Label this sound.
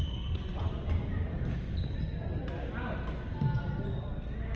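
badminton rally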